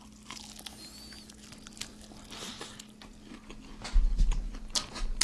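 Close-up eating sounds: crispy Kyochon Red Combo fried chicken being bitten into and chewed, with irregular crunches and crackles of the crust that grow busier and louder in the second half.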